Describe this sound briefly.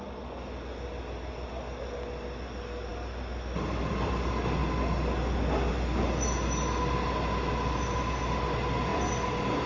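Train running on rails.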